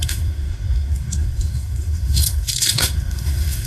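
Release liners being peeled off the adhesive strips on a replacement iPhone battery: a short click just after the start, then two quick rasping peels around two and three seconds in, the second the louder.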